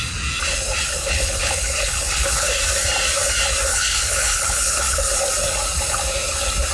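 Shallow forest stream trickling faintly over stones, coming in about half a second in.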